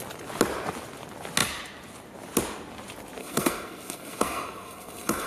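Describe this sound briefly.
A Schrade Makhaira brush sword chopping into the trunk of a dead tree.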